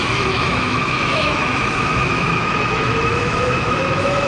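Seoul Subway Line 4 electric train pulling out of the station: a rumble of wheels on track under steady high electric tones. From about three seconds in, the traction motors' whine rises in pitch as the train speeds up.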